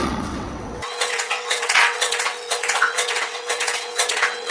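Sharp knocks of a tennis racket hitting balls and balls bouncing on the court floor, irregular, with the loudest knock about one and a half seconds in. From about half a second in, a faint steady hum lies under the knocks.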